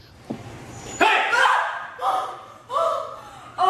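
A dog barking four times, about once a second.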